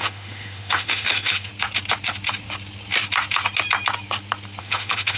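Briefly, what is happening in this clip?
Knife slicing shallots thinly on a cutting board.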